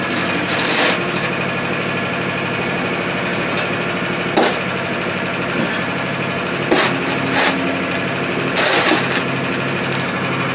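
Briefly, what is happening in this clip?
Concrete cinder blocks knocking as they are set down and stacked, a handful of sharp clunks spread through, over the steady hum of an idling truck engine.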